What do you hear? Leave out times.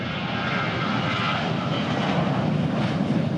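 Boeing 737 airliner's twin jet engines at takeoff thrust during the takeoff roll, growing steadily louder as it passes and rotates. A whine rides on top of the rumble.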